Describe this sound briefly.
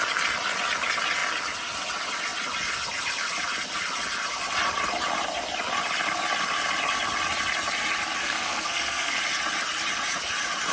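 Plasma torch on a CNC cutting table cutting through steel plate: a steady hiss.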